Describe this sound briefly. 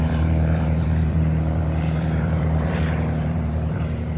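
Single-engine propeller banner-tow plane flying past, its engine running steadily at high power.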